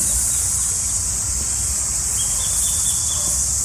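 Steady, high-pitched chorus of insects, with a low rumble underneath and a brief thin tone a little past halfway.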